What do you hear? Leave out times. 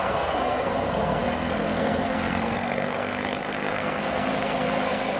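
Isuzu Elf microbus diesel engine driving past up a hill bend and pulling away, mixed with passing motorcycle engines.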